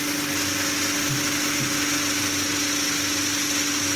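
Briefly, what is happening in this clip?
A 120-litre vibratory bowl finishing machine running steadily. Its vibratory motor gives a constant low hum, under a continuous hiss from the media and parts churning in the bowl.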